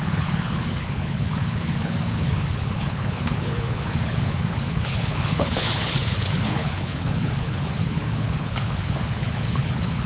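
Outdoor ambience: a steady low rumble under many short, high chirps, with a brief burst of hiss about five and a half seconds in.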